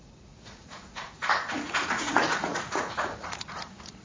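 Brief applause from a small audience, starting about one and a half seconds in and thinning to a few scattered claps near the end.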